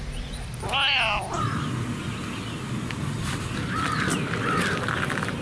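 Black domestic cat meowing: the end of one meow at the start, then a second short meow that rises and falls in pitch about half a second in.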